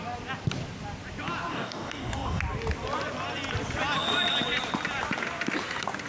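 Players shouting to each other on a soccer pitch, with a few sharp knocks of the ball being kicked in the first three seconds. About four seconds in, a referee's whistle sounds as one steady blast of a little over a second.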